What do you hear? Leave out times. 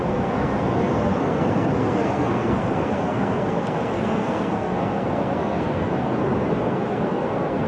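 Steady rushing roar of airliner jet engines across the airfield, even and unbroken.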